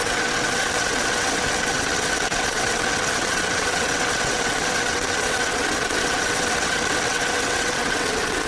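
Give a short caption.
RC Avanti model jet's power unit running steadily in flight, heard from the onboard camera as a steady whine with air rush, its pitch dipping and shifting a little now and then as the throttle changes.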